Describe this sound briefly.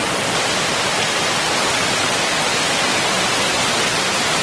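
Heavy hurricane rain falling on asphalt pavement: a steady, even hiss.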